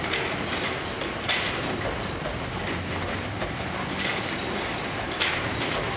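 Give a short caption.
Freightliner bogie coal hopper wagons rolling slowly past, a steady rumble with irregular clanks and knocks as the wheels cross rail joints and points.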